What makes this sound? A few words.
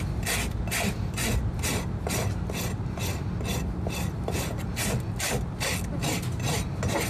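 hoof rasp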